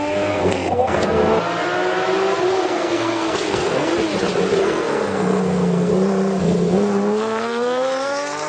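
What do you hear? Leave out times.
Historic rally cars on a stage at full throttle, one after another, their engine pitch climbing and falling again and again as they shift gear and lift off.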